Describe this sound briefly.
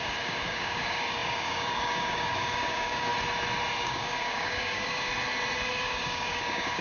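Electric hand mixer running steadily, its motor giving a constant whine as the beaters churn thick cake batter.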